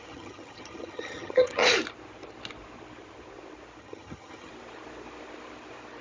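A person sneezes once, loud and sudden, nearly two seconds in.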